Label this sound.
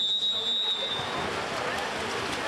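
whistle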